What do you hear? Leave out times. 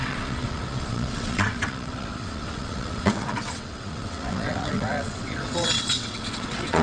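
A few sharp metal clanks as scrap parts are handled.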